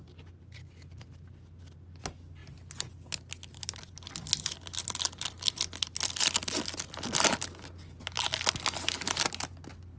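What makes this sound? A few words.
card pack wrapper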